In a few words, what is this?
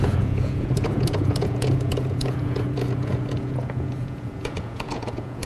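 screwdriver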